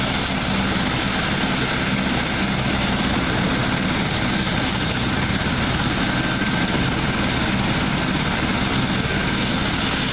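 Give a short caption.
AgustaWestland HH-101 Caesar helicopter running on the ground with its main rotor turning: the steady noise of its three turbine engines and rotor, with a faint high whine over it.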